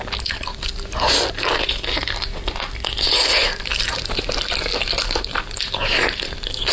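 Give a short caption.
Close-miked eating sounds: biting and chewing spicy roast chicken, with irregular crunching and crackling as the skin and meat are bitten and torn from the bone.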